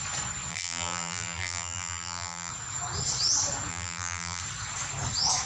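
A steady, high insect drone, with two sharp clicks about half a second in and two short rising chirps later on.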